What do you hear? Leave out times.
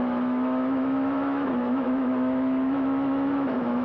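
Oreca BMW Supertouring race car's engine heard on board at high revs.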